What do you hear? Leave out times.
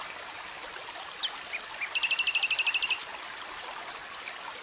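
Birds calling in short repeated chirp series.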